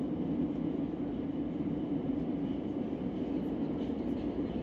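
81-765.4K (Moskva-2019) metro train running between stations, heard from inside the car: a steady, loud rumble of the moving train with a constant low hum.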